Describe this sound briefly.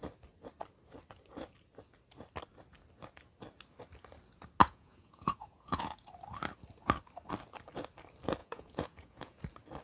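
A person biting into and chewing pieces of eating clay, with irregular sharp crunches.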